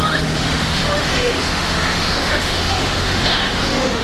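Street traffic: a steady low engine hum from scooters and cars on the road, with indistinct voices of people talking over it.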